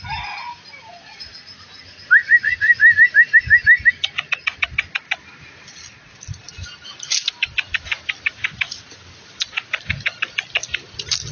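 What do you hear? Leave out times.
Birds calling.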